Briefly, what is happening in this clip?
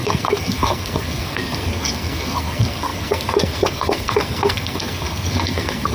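Red fox eating egg from a plate: faint, irregular wet smacking and licking clicks.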